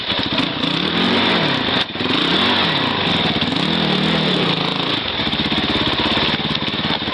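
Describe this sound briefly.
Kawasaki KFX450R quad's freshly rebuilt single-cylinder four-stroke engine running while riding, the revs rising and falling.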